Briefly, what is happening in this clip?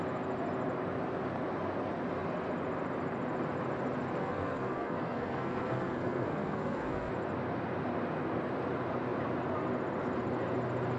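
Steady rumble and hiss with an unbroken mid-pitched hum from the steamship Kinsman Enterprise's machinery as the lake freighter moves slowly past.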